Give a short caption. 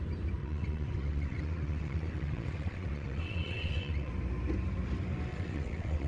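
Auto rickshaw engine running as it drives through traffic, heard from inside its open cabin.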